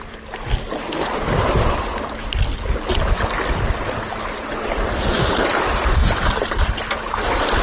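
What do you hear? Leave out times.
Small sea waves lapping and splashing against a rocky concrete shoreline, with wind buffeting the microphone.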